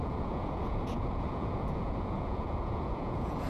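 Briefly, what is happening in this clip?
Steady wind noise buffeting the microphone, a low rumbling rush.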